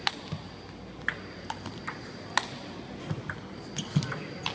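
Table tennis ball struck back and forth in a rally: an irregular series of sharp clicks of the celluloid ball on paddles and table.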